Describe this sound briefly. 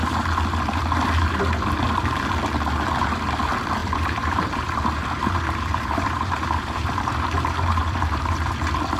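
Covered pots boiling on a glass-top electric stove: a steady watery hiss with a low hum underneath.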